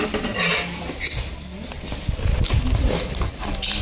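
Cardboard box of clothing scissors being handled and opened: a few light clicks and rustles of cardboard and plastic wrap, then dull thuds and rubbing from about halfway.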